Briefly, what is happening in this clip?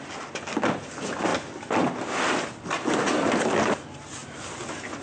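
Long cardboard shipping box being opened by hand: flaps pulled open and folded back, the cardboard scraping and rustling with several sharp knocks.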